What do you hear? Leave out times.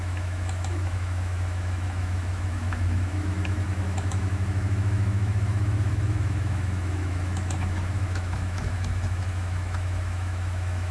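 Computer keyboard typing and clicks, coming as scattered taps with a few small clusters, over a steady low hum.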